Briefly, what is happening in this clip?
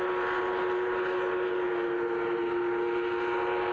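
NSW 59 class 2-8-2 steam locomotive 5917 working along the line.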